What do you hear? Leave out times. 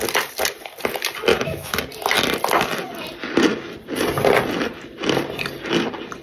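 Mouthfuls of dry cornstarch being bitten and chewed close to the microphone.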